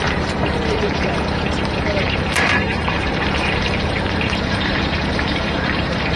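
Eggs sizzling steadily in a shallow pool of hot oil in a wide flat pan. Nearly two and a half seconds in, a single sharp metal clank of a utensil against the pan.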